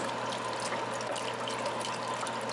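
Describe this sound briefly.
Chicken broth pouring from a carton into a full pot of soup: a steady trickling pour with scattered drips and splashes, over a faint steady hum.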